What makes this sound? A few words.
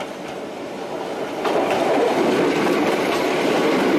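train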